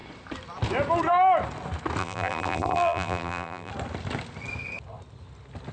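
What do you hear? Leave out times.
Spectators shouting encouragement as downhill mountain bikers race past on a dusty forest track.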